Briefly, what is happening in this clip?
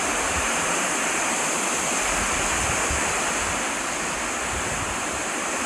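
Waterfall cascading down a rock face: a steady rushing of water, with wind buffeting the microphone.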